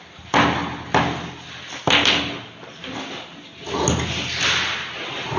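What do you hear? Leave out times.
Tailor's scissors knocking against the cutting table and starting to snip through cloth.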